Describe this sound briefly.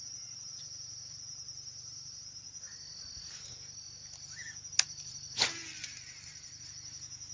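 Steady high-pitched insect chorus.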